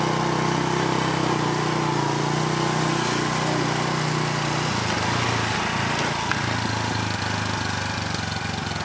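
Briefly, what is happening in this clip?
Motor scooter engine running as it is ridden.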